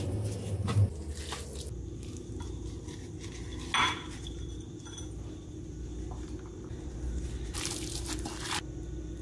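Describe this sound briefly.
Food handling in a kitchen: gloved hands placing mushrooms, glass noodles and marinated beef into a ceramic hot pot, with soft rustling and small knocks. A sharp clink of dishware.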